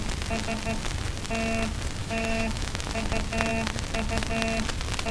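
Morse code letters of the alphabet, each sent twice, played from a Columbia 78 rpm shellac record: a low buzzing tone keyed in short dots and longer dashes, in groups with pauses between them, over steady record hiss and crackle.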